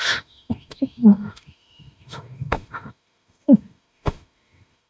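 A few brief voice sounds and several sharp knocks, with faint birds chirping in the background.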